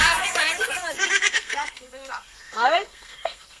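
People talking excitedly, with short rising vocal calls in the second half.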